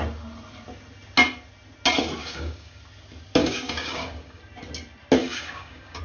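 Steel spatula clanking and scraping against a large aluminium pot as raw chicken is stirred into hot oil and spices, with sizzling underneath. The strokes are irregular, about one every second or so, each ringing briefly.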